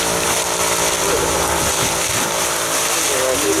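Dry rice straw rustling and crackling as it is pulled up and gathered by hand, over a steady mechanical hum. Voices murmur in the background.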